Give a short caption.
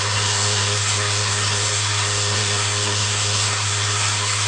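Norse 2x42 knife belt grinder running at steady speed with a strong hum, on a test run after a new platen has been fitted.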